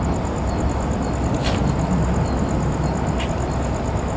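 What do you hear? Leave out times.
Insects buzzing steadily at a high pitch with a fast pulsing, and a quicker repeating chirp beneath, over a low steady rumble. A few sharp clicks.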